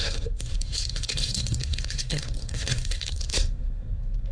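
Foil Pokémon card booster pack wrapper crinkling and tearing as it is handled and ripped open, with a sharp crack about three and a half seconds in.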